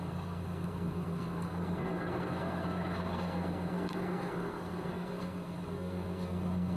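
Vibratory plate compactor running as it compacts fresh asphalt: a steady low hum, with a single light click just past the middle.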